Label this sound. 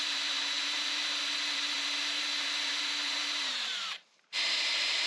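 drill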